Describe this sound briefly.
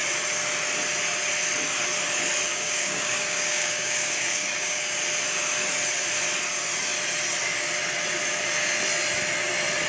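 DYC Dip Sprayer's turbine running steadily: a constant whine over a rush of air through the hose and spray gun while thinned Plasti Dip is sprayed.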